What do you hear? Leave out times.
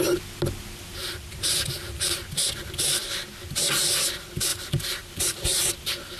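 A steel dip-pen nib scratching across paper in continuous strokes.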